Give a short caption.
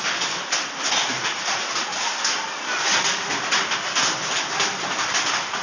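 Hail pelting down heavily: a dense, unbroken clatter of many small hailstones striking.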